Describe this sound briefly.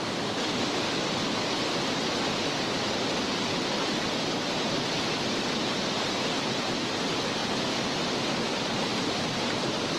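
Steady rushing of whitewater rapids on a creek.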